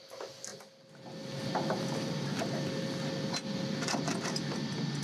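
Ratchet wrench clicking rapidly and steadily as the main oil screen is unbolted from the underside of the Corsair's engine. It starts about one and a half seconds in, after a few scattered clicks.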